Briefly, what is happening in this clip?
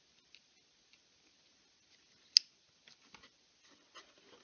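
Insulated spade connectors being pushed onto the terminals of a coffee maker's rocker power switch: soft plastic handling and rustling of the panel and wires.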